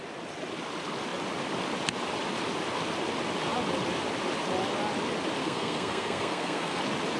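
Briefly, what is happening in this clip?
Steady rush of a rocky mountain creek's shallow rapids.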